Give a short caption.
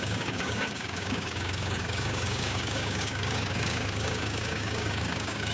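Mahindra Yuvo 575 tractor's four-cylinder diesel engine running steadily as the tractor drives along, pulling an overloaded trolley of soil.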